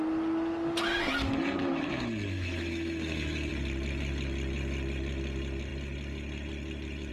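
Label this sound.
car engine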